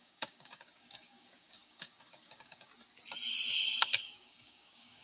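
Computer keyboard keys clicking irregularly as code is edited, with a short hiss a little over two and a half seconds in.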